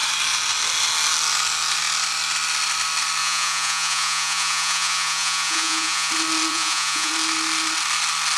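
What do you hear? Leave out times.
Handheld rotary tool running at a steady whine.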